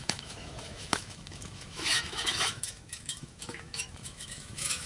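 Stainless steel canteen being pulled out of its canvas pouch: cloth rustling and scraping, broken by sharp clicks and metal clinks, the loudest rustle about two seconds in.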